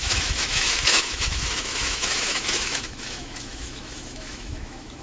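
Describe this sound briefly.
Packaging being unwrapped by hand.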